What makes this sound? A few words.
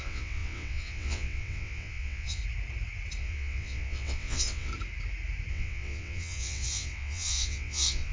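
straight razor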